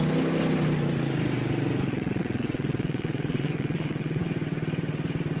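Small engines of street go-karts running as they drive. The engine note rises and gets louder for about two seconds near the start, then settles into a steady run.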